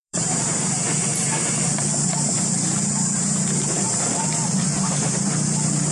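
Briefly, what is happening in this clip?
Outdoor ambience: a steady high insect drone over a low hum, with a few faint short chirps.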